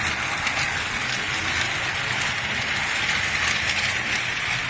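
HO scale model train running on its track: a steady whirring rush with faint light clicks scattered through it.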